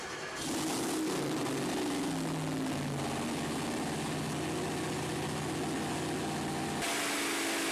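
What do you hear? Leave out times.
Twin-turbocharged 632 cubic inch big-block Chevy V8 running on a test stand, taken through a full-throttle pull.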